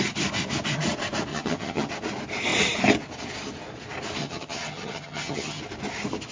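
A cloth wiping and rubbing during cleanup of excess silicone, a run of small scraping clicks with a louder rub about two and a half seconds in.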